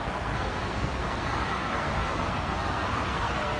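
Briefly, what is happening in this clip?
Steady, even background noise of an indoor swimming pool hall, with no distinct events.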